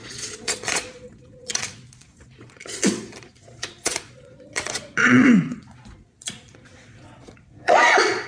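A person biting and chewing spicy corn on the cob, with sharp wet mouth clicks and smacks, and a short hum about five seconds in. Near the end comes a loud cough as the spice catches in the throat.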